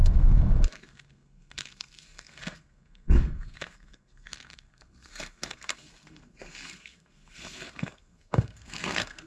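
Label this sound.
firewood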